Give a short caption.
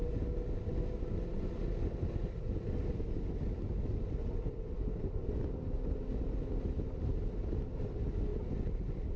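2007 Porsche Cayman S's 3.4-litre flat-six heard from inside the cabin at track speed, its pitch climbing and dropping again and again through the gear changes over a loud rush of road and wind noise.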